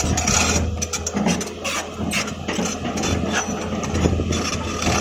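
Amphibious excavator travelling on its pontoon crawler tracks: the engine runs with a steady low hum under a stream of irregular clicks and rattles from the track links and undercarriage.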